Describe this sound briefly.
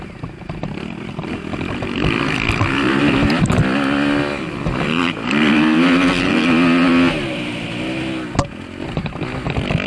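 Motocross dirt bike engine heard from on the bike, revving up and easing off again and again as the throttle is worked around the track. Clattering knocks from the bike over bumps run through it.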